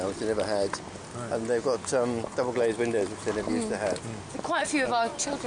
Efford Walk Two: About flats on Torridge Way - About flats on Torridge Way
24 September 2010, 17:27